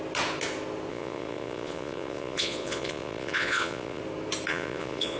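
A brown egg being cracked into a white bowl: one sharp crack about a third of a second in, then a few lighter clicks and taps of the shell. A steady low hum runs underneath.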